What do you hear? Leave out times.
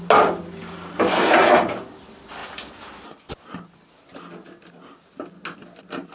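Wood lathe turning an oak piece.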